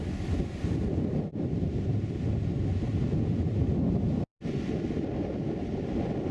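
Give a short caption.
Rough sea surf breaking on a sandy beach, with wind buffeting the microphone.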